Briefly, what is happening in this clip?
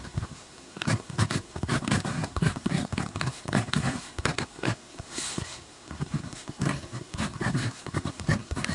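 Close-miked ballpoint pen writing on paper in quick short scratchy strokes, as words are handwritten one after another.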